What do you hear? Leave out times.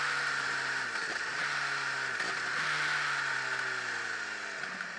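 Motorcycle engine heard from the bike with a steady rush of wind noise, its pitch falling as it slows, with three brief breaks in the engine note as it changes down for a bend.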